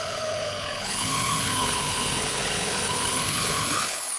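Handheld electric drill whining as it bores into the plate's wooden stem. Its pitch sags slightly under load at first, jumps higher about a second in and holds steady, then the drill is released near the end and winds down.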